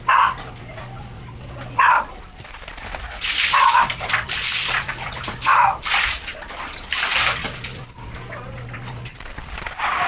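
A dog barking in short, sharp barks, about six of them a second or two apart, while water is poured and splashed over it on a tiled floor during its bath.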